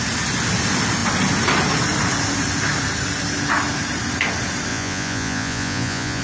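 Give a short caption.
Hydraulic truck tipper tilting a loaded sugarcane truck on end to dump its cane, over the steady noise of sugar mill machinery.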